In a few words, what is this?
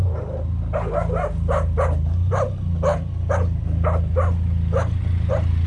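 dog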